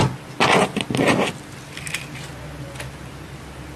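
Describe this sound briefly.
Pink slime being stretched and squished between the hands.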